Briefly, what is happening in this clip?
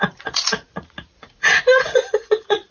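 A woman laughing in quick breathy pulses, with a couple of short voiced giggles, over small clicks of plastic as the lids of a strip of diamond-drill storage containers are handled.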